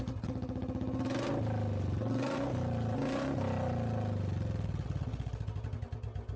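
Royal Enfield Standard 350's single-cylinder engine running at the exhaust with a quick, even thump. It is revved briefly three times, about one and a half, two and a half and three and a half seconds in, and settles back to idle between and after.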